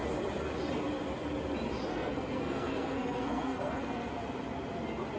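Electric commuter train pulling slowly into the platform and running past close by, a steady rumble of the cars with a faint whine underneath.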